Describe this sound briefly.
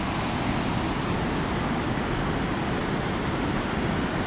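Water pouring over a concrete dam spillway and rushing over the rocks below: a steady, even rush of falling water.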